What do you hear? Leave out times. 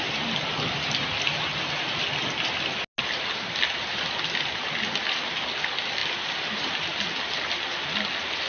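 Steady rain falling on a garden, an even hiss of drops on leaves and grass.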